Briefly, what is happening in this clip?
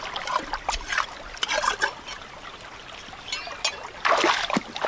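Shallow rocky stream trickling, with frequent small splashes as someone wades barefoot and reaches into the water among the stones.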